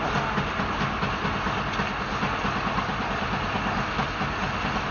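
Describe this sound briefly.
Diesel locomotive engine idling steadily beside the train.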